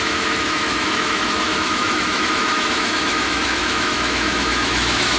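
LG Hom-Bot VRD830 robot vacuum running: a steady whirring hiss with a faint high tone from its motor and spinning brushes as it drives over a wooden floor, with a low hum building over the last two seconds.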